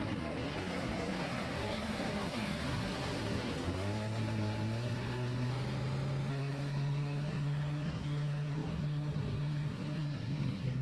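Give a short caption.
1985 Chevrolet pickup's gas engine running hard under load while it drags a truck-pulling sled through dirt.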